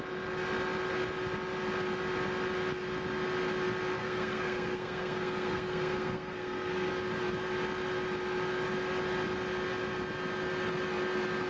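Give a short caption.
Miniature railway locomotive running steadily under way, heard from its cab: an even engine drone with a steady hum over the running noise of the train.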